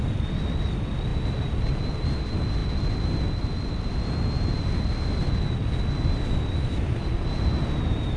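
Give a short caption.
Wind rushing over a helmet camera's microphone on a moving 50cc scooter, an uneven low rumble throughout.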